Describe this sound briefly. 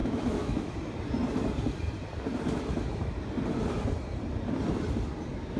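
Double-stack container freight train rolling past at close range: a steady rumble of wheels and cars with repeated clacking as the wheels cross rail joints.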